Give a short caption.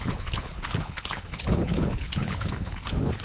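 Horse hooves striking a dirt and gravel trail, a steady run of hoofbeats from the ridden horse and the horse just ahead.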